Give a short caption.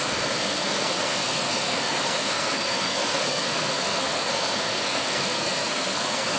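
Water pouring over a small weir into a pool.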